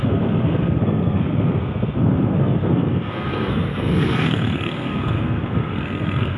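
Motorbike engine running at a steady cruise, mixed with wind rushing over the microphone, as the bike rides along. About halfway through, an oncoming motorbike passes.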